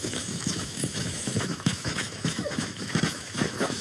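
Hurried footsteps of several people running over a dirt path, a quick irregular patter of steps.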